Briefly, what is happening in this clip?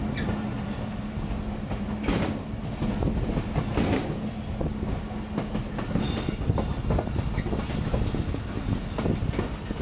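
Passenger train running, heard from an open coach door: steady rumble and wind, with the wheels clattering and clicking over the rail joints.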